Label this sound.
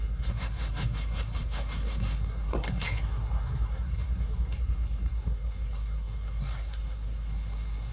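hacksaw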